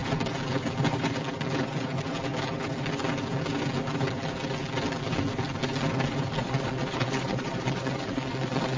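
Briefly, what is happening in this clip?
Rain beating on a glass windowpane: a dense, steady patter of drops on the glass, over a faint steady hum.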